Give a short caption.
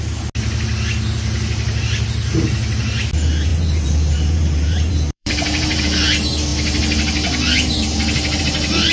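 Insects calling in the trees.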